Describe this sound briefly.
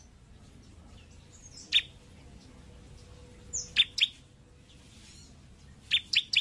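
Bar-winged prinia (ciblek) singing.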